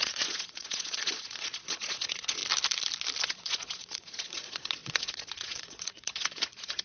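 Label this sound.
eating crackers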